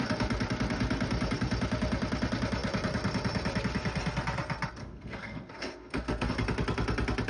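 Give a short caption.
Excavator-mounted hydraulic breaker hammering a concrete slab with rapid, steady blows.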